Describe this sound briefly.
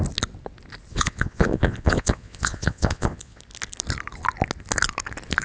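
Close, wet ear-eating mouth sounds: lips and tongue smacking and sucking on a wired earbud held at the mouth.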